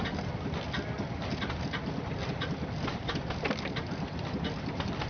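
Vintage stationary engine running with a steady low chugging as it drives a log splitter, with sharp clacks about two to three times a second as the splitter's wedge strokes down and cracks through short logs.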